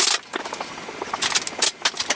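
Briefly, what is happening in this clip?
Car-wrap vinyl film crackling and rustling as hands lay it over a car hood and smooth it with a squeegee, in short irregular crackles and scrapes.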